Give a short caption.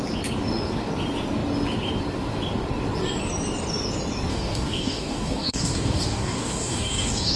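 Small birds chirping and singing in the background, short high calls scattered throughout, over a steady low outdoor noise.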